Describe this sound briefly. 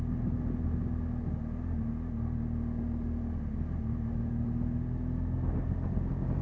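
Motorcycle engine running under way on a wet road.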